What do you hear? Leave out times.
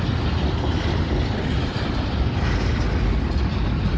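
Steady rumble of a double-stack intermodal freight train's well cars rolling past on the rails, with some wind noise on the microphone.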